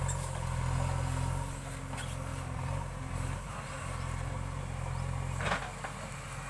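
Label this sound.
backhoe loader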